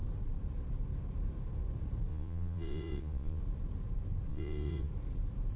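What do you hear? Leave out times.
Steady low road and engine rumble heard inside a car driving along an expressway.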